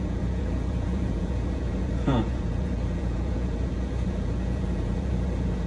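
A steady low machine hum, like a motor or air conditioner running, with one short spoken "huh" about one and a half seconds in.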